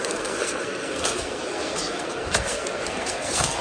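A few soft scuffs and crunches of footsteps on a dry, leaf-strewn dirt path going downhill, over a steady outdoor hiss.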